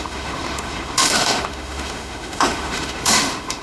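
A metal spatula stirring a wet vegetable and fish curry in a metal wok, making several short scrapes against the pan about a second apart.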